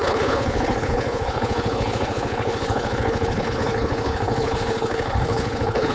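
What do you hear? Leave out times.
Dual-sport motorcycle engine heard faintly while riding slowly over a rough dirt track, swelling and easing several times with the throttle, with a few sharp knocks from the bumpy ground.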